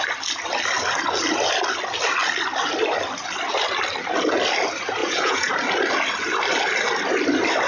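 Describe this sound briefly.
Floodwater running steadily across a submerged road.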